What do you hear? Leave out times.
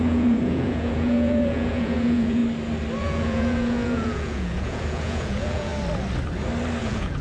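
Engine of a small Ferrari-styled speedboat running hard, its steady note dipping and rising again several times as the throttle is eased and opened, over a wash of water and wind.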